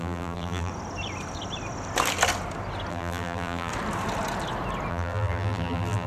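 A short, sudden splash of water about one and a half seconds in as a hooked carp is brought to the landing net at the bank's edge. Faint chirps and a low steady hum sit underneath, the hum starting near the end.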